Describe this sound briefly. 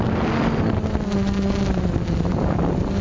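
Multirotor drone's propellers and motors humming steadily in flight, the pitch dipping briefly a few times as the motors adjust, with wind rushing over the microphone.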